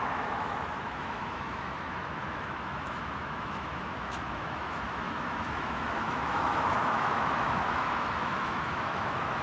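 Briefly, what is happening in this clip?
Road traffic noise.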